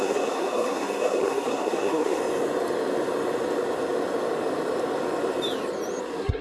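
Kirby upright vacuum's motor and fan running steadily at full speed, a loud even whine. Near the end a single sharp knock, after which the sound drops away suddenly.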